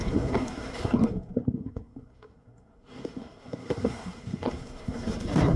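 Footsteps and light knocks in two runs with a pause of about two seconds between them. The second run ends in a loud thump about five seconds in.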